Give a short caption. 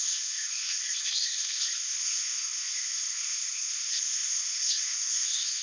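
Natural outdoor ambience.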